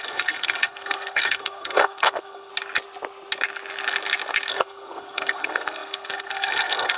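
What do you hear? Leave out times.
Hand screwdriver turning a screw into a metal fitting on a wooden chest: many irregular metallic clicks and scrapes.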